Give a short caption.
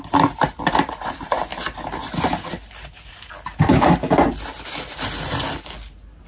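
Cardboard advent calendar packaging handled and opened by hand: scattered rustling, scraping and tearing of card.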